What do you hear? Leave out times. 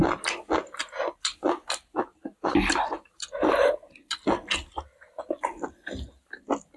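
Close-miked eating sounds: chewing, lip smacks and wet mouth clicks as a mouthful of rice, pork and fried green chilli is eaten by hand, in a quick irregular run of short sharp strokes.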